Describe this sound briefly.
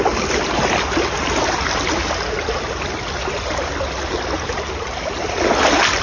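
Water rushing steadily through a breach cut in a beaver dam as the pooled canal drains.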